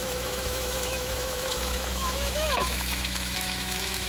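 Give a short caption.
Yellow coconut-milk fish curry (gulai ikan) simmering and sizzling in a black wok, a steady bubbling hiss.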